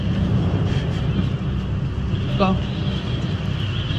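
Steady low rumble of a stopped car's engine running.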